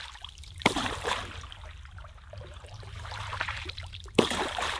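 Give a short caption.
A bamboo raft being poled across still water.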